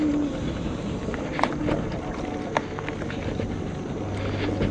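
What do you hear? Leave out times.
E-bike ridden over a rough dirt trail: a steady rush of tyre and wind noise.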